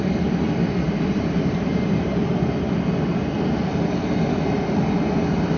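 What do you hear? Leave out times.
Jet airliner engine noise, a loud, steady roar with faint high whining tones above it.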